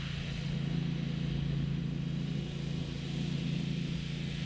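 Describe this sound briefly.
Steady engine drone of a riding greens mower.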